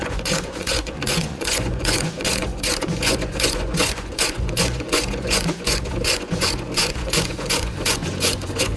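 Hand ratchet with a 10 mm socket clicking steadily, about four clicks a second, as it backs out a 10 mm bolt.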